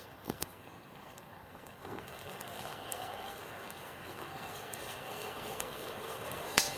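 HO-scale model train running on the track: a steady rolling noise that slowly grows louder, with a couple of sharp clicks about half a second in and another near the end.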